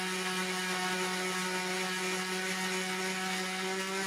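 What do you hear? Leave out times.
Oscillating multi-tool with a saw blade cutting into a thick slab of wood: a loud, steady buzz with a strong hum.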